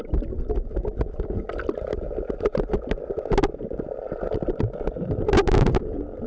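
Pool water splashing and sloshing right at the camera's microphone, with many sharp knocks and clicks and a bigger splash about five and a half seconds in.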